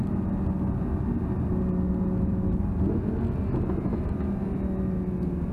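Audi R8's V10 engine and tyre and road noise heard from inside the cabin as the car slows hard, the speed falling from about 130 to about 80 km/h. The engine note holds fairly steady, with brief changes around two and a half and three and a half seconds in.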